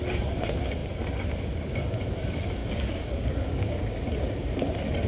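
Mountain bike rolling along a dirt forest singletrack: a steady low rumble of tyres on the trail and wind on the bike-mounted camera's microphone, with a sharp click about half a second in.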